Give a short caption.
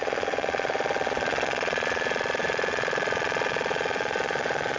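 A boat's engine running steadily and loudly with a knocking chug, its pitch rising and falling slightly now and then.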